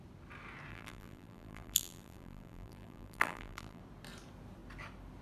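Buckle on a waka C12 camera shoulder strap clicking sharply twice, about a second and a half apart, with soft rustling of the strap being handled.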